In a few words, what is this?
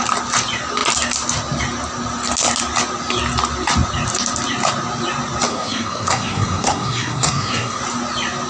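slime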